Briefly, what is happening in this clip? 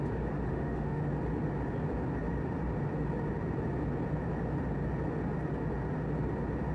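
Steady roar of an Airbus A320's jet engines and rushing air, heard inside the cabin at a window seat by the engine, with a steady whine in the roar.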